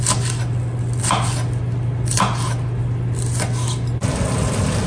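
Kitchen knife chopping on a cutting board: about six separate, unevenly spaced strikes, the two loudest a little over a second apart.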